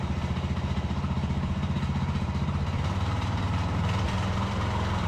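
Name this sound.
lawn mower engine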